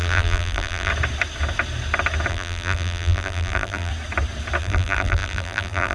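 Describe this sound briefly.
1987 Suzuki SJ413 LWB's 1.3-litre four-cylinder engine running as the jeep crawls over a rough, muddy trail.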